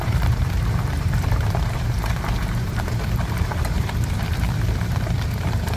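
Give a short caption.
Steady heavy rain falling on wet pavement, a dense hiss of drops.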